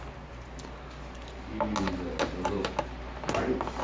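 Socket wrench clicking in a quick, irregular series while an 8mm screw is backed out of the GY6 engine's plastic fan shroud, starting about two seconds in and getting busier near the end.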